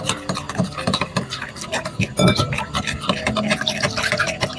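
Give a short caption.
Metal spoon stirring sauce in a ceramic bowl, clinking and scraping against the bowl in quick, irregular taps, some strikes leaving a brief ring from the bowl.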